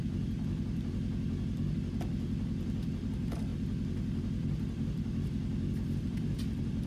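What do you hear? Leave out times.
A steady low rumble.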